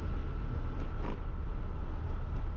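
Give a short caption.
Vehicle driving along an unpaved dirt road: a steady low rumble of engine and tyres, with a few sharp knocks scattered through.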